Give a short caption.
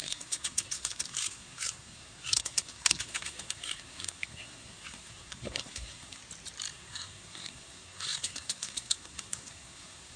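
Male purring wolf spider (Gladicosa gulosa) courting, drumming its palps on dry leaves so the leaves buzz.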